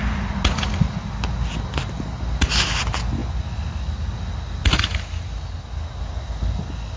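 Consumer fireworks shots going off as red stars climb with spark trails: three sharp pops about two seconds apart, the last a quick double pop, with a short crackle after the second.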